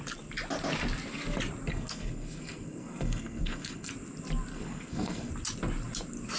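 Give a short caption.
Close-miked mouth sounds of people biting into and chewing juicy yellow watermelon: wet crunches, smacks and slurps.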